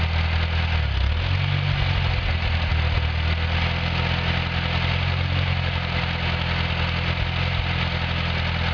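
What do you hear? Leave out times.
Homemade backhoe's Wisconsin engine running steadily under the operator's control. Its note shifts briefly a few times as the boom and bucket are worked hydraulically.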